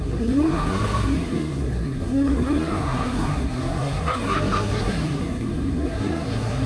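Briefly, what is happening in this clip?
Heard from inside the cabin, a 1968 Camaro's 700-plus-horsepower engine under way on the road.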